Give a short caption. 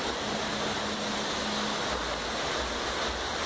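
Heavy rain pouring down and muddy floodwater rushing across a street, with cars splashing through the flooded road.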